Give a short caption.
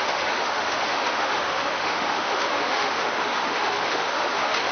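Steady rain with water pouring off the edge of a corrugated roof in streams, full of fine drop patter.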